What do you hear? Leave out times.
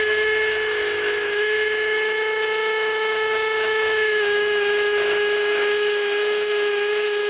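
Flex FX1231 24-volt compact cordless hammer drill hammer-drilling a hole into a concrete paving block.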